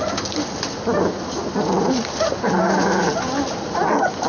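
Three-week-old Brittany puppies vocalizing in a handful of short calls, the longest a little past halfway through.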